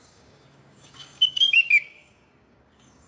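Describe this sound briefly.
Sooty-headed bulbul (kutilang) calling.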